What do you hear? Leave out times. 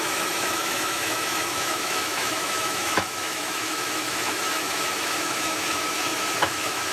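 Vitamix Super 5200 blender motor blending a smoothie of berries, soaked nuts and liquid. It starts up.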